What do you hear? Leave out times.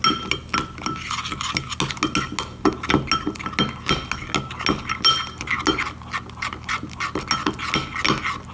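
Metal spoon stirring a thick paste in a glass bowl, clinking and scraping quickly against the glass so that the bowl rings.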